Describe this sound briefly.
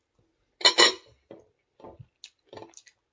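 A person eating rice by hand close to the microphone.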